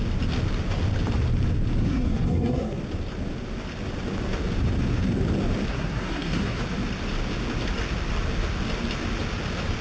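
Thunder rumbling over steady rain, loudest about one and a half to two and a half seconds in, then a second, softer rumble about halfway through.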